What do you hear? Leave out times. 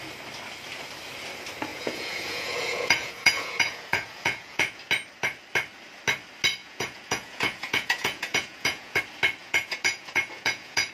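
Oxy-acetylene torch hissing as it cuts inside a steel motorcycle muffler.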